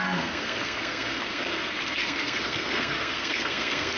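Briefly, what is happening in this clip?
Steady watery hiss as a phone camera is moved underwater among hornwort in a fish tank.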